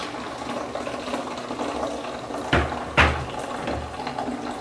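Blended spinach-and-pineapple drink pouring from a blender jar and draining through a plastic strainer into a bucket, a steady liquid splash. About two and a half seconds in come two sharp knocks as the glass jar is set back on the blender base.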